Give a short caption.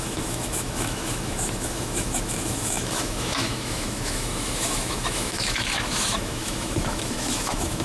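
Terry towel rubbing and scrubbing on a graphics card's GPU die, wiping off old thermal paste, over a steady low hum.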